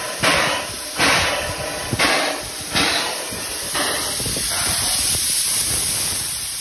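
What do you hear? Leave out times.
Steam-driven locomotive air compressor (air pump) of C&NW R-1 #1385 running on an orifice test.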